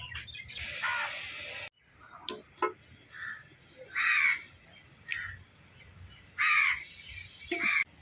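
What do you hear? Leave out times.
A kitchen knife chopping a rope of poori dough into pieces on a stone slab.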